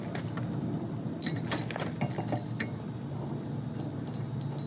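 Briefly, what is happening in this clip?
Scattered metallic clicks and clinks of a gear puller and hand tools being fitted onto the cutter's dishpan hub and worked, over a steady low hum.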